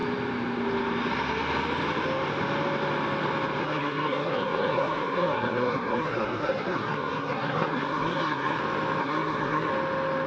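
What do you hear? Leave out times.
Diesel locomotive of a track maintenance work train running past, with a steady rumble of wheels and engine.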